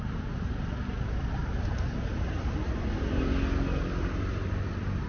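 Steady low rumble of street traffic noise, with faint voices around the middle and a brief high chirp near the end.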